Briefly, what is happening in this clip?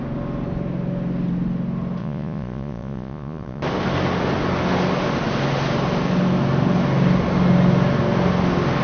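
Twin Ilmor 5.3-litre V8 sterndrive engines of a Formula 290 Bowrider running under power, with a steady drone whose pitch shifts as the boat turns and speeds.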